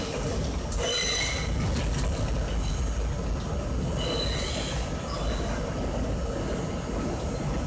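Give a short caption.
R32 subway train running through a tunnel, heard from inside the car: a loud, steady rumble of wheels on rail.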